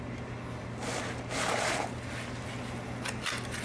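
Hands handling a small cardboard bearing box and tools on a workbench: a soft rustle about half a second in, then a few sharp clicks near the end.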